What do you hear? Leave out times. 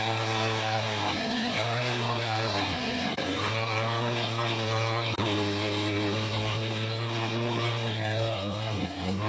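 Chainsaw engine running hard, its pitch wavering up and down, as in cutting wood.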